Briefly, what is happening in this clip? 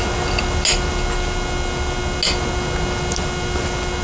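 A spoon clinking and tapping against a glass mixing bowl while salt is stirred into chopped meat filling.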